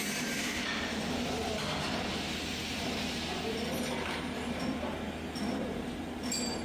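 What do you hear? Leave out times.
Hammer-mill pulverizer's electric motor running with a steady hum and rumble.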